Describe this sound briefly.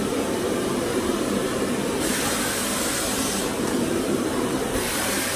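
Sauber vacuum cleaner running with its hand nozzle worked over curtain fabric.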